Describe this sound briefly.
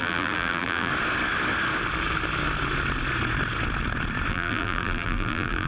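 WISSOTA modified dirt-track race car's V8 engine heard from on board under racing load.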